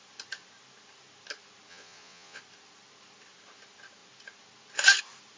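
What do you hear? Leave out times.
Small tool clicking, tapping and scraping against the hard plastic parts of a model kit while prying at glued pieces, in irregular clusters of sharp clicks with quiet gaps between them.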